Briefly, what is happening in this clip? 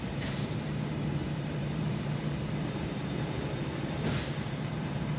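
Lorry's diesel engine heard from inside the cab, running steadily at low speed as the truck rolls slowly into the rail shuttle's loading wagons.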